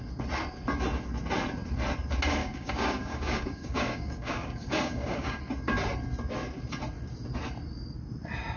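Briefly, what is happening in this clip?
Hands gripping and shifting along the metal rungs of playground monkey bars during hand-over-hand hanging moves.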